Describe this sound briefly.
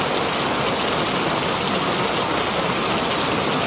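Steady rain falling: an even, continuous hiss of dense drops with no pauses or changes in strength.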